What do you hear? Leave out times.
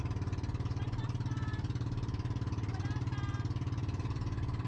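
Outrigger bangka boat's engine running steadily under way.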